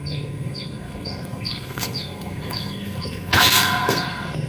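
Bocap air rifle firing: a sharp crack about three and a half seconds in that dies away over about half a second, and a second crack just at the end. Before the shots, a bird repeats short, high, falling chirps about twice a second.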